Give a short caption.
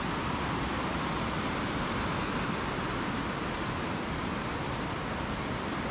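Loud, steady rush of a waterfall, white water pouring down rocky steps into a stream.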